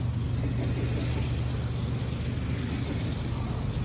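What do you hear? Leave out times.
Norfolk Southern diesel-electric locomotive engines running under load with a deep, steady drone that fades as the locomotives move off. It is joined by the rumble of loaded double-stack intermodal cars rolling past on the rails.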